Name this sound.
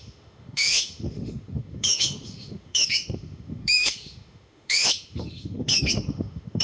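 lovebird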